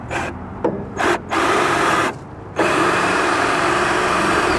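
Power drill boring a hole through a utility trailer's wooden deck boards. It starts in a few short bursts, pauses briefly, then runs steadily from about two and a half seconds in.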